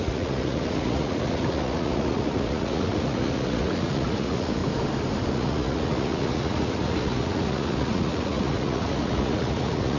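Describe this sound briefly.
Steady rushing of a fast-flowing mountain trout stream, an even roar of water.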